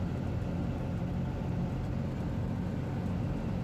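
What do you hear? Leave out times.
Dodge Big Horn semi tractor's diesel engine and drivetrain running under way, heard from inside the cab.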